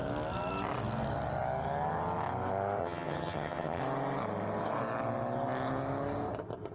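Car engine accelerating hard as the car pulls away, its note rising steadily for several seconds. About six seconds in it lets off and drops into a quieter, rapid crackling.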